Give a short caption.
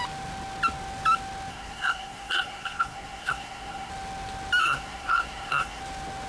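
Month-old puppies squeaking and yipping while they tussle: about twenty short, high-pitched cries at irregular intervals, some dropping in pitch.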